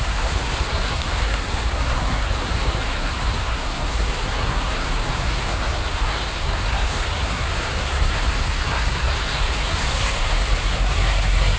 refrath, stadtpark, holzbrücke - refrath, stadtpark, holzbrücke
morgens auf holzbrücke in kleinem stadtpark, fahrradfahrer und fussgänger überquerungen
soundmap nrw - social ambiences - sound in public spaces - in & outdoor nearfield recordings